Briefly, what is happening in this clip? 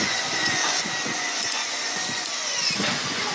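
Wooden rail being screwed by hand onto a double-ended wood screw in a chair-frame joint.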